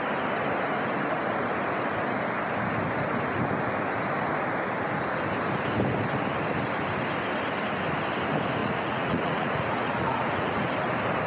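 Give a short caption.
Torrent of muddy floodwater rushing through narrow streets: a steady, even rush of water noise.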